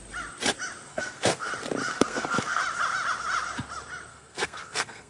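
Crows cawing repeatedly, with a flurry of shorter chattering calls in the middle.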